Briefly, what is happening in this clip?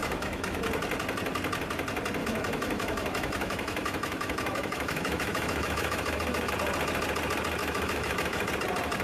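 HIGHTEX heavy-duty industrial sewing machine running at a steady speed, stitching through layered sling webbing, its needle and feed mechanism clattering in a fast, even rhythm over the hum of its belt-driven table motor.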